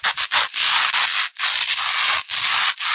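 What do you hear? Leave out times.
Velcro hook tape scraped rapidly back and forth against loop material in quick, regular strokes.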